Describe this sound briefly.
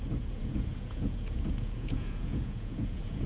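Storm noise heard from inside a vehicle: an uneven low rumble of wind and rain that rises and falls, with a few faint clicks.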